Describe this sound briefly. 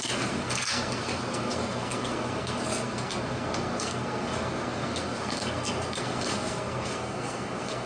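Fork and hands clinking and scraping on a metal serving tray while eating burger and fries.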